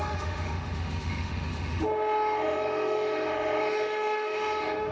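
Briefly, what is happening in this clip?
Norfolk Southern 9057's Nathan K5LA five-chime air horn blowing a chord for a grade crossing as the diesel locomotive approaches: a run of long blasts.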